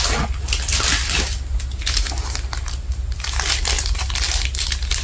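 Clear plastic sticker packets crinkling as they are picked up and handled, in short irregular rustles.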